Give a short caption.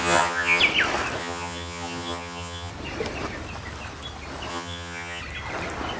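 Birds singing along a wooded lakeshore, among them a Japanese bush warbler.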